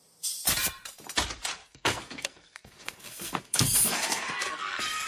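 A loud bang as a motel door lock is punched out of the door, followed by a string of crashes and knocks, then loud shotgun blasts about three and a half seconds in and again near the end, with a man being shot.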